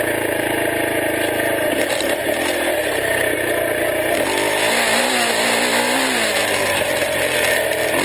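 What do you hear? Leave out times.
Honda XR250R dirt bike's air-cooled single-cylinder four-stroke engine running under way, its pitch rising and falling again and again with throttle and gear changes.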